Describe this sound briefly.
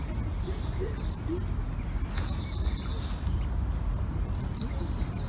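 Birds chirping and calling in short high notes over a steady low outdoor rumble.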